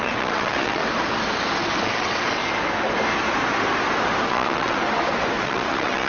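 Osaka Metro Midosuji Line subway train moving along the platform: a steady, loud rushing and rumbling noise that keeps an even level throughout.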